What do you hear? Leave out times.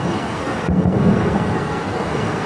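Distant fireworks shells bursting.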